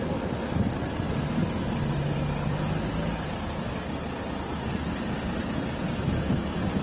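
Fire truck engine idling steadily, a low continuous engine sound.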